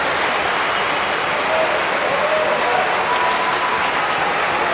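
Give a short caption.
A large concert-hall audience applauding steadily.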